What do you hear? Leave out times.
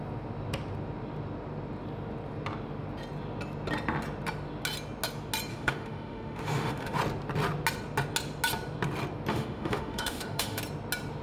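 Metal spatula chopping chocolate pieces on the cold metal plate of a rolled-ice-cream stall: irregular sharp clacks of metal on metal.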